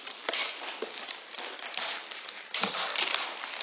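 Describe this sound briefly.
Debris crunching and crackling underfoot as someone clambers through a rotted, rubble-strewn room: an irregular run of clicks and rustles.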